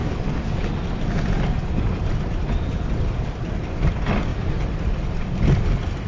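Steady low rumble of a bicycle ride: wind on the microphone and tyres rolling over the path, with two short knocks around the middle.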